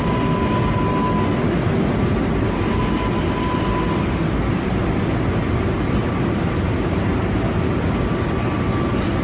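Inside an R188 subway car on the 7 line, moving along a station platform: a steady rumble of the car running on the rails, with a faint steady whine on top.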